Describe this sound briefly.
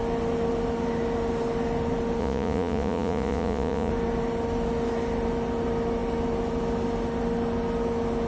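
Steady drone of heavy machinery running at a constant speed, a strong unchanging hum with no breaks.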